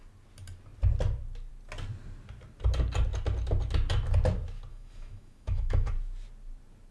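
Typing on a computer keyboard: a run of quick key clicks, with several dull low thuds mixed in.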